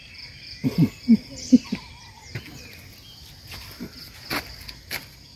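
Steady high-pitched insect chorus, with a few short, louder low sounds about half a second in and a few sharp snaps near the end.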